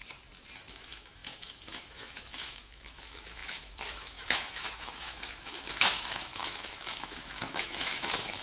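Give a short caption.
Scissors snipping through a plastic mailer bag while the plastic crinkles and rustles as it is handled and pulled open, in irregular crackles and clicks.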